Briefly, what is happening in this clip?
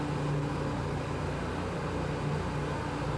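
Steady rushing background noise with a low hum under it.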